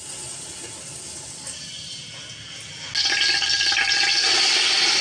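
Hot cooking oil in a pot sizzling as ginger-garlic paste is tipped in: a quieter hiss jumps to a loud, bright sizzle about three seconds in and keeps going.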